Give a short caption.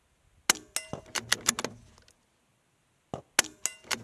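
Suppressed .22 LR bolt-action rifle (Savage Mark II FV-SR with a Dead Air Mask suppressor) firing Aguila subsonic rounds.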